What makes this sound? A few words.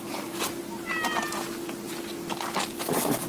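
cat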